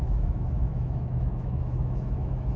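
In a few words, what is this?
car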